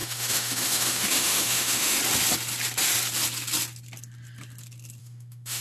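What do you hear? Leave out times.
Paper being handled.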